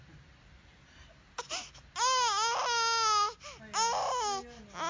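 Young baby crying: after a quiet start, one long high wail begins about two seconds in, then shorter wails follow.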